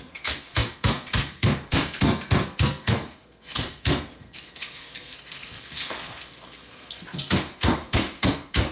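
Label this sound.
rolling pin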